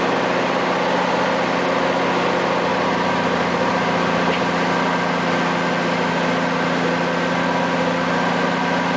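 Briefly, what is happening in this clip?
M109A3 2½-ton army truck's multifuel engine running at low speed, heard from inside the cab.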